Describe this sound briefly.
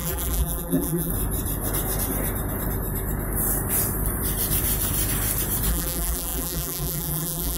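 Coloured pencil rubbing back and forth on a sheet of paper, a steady scratchy shading sound that goes on without a break.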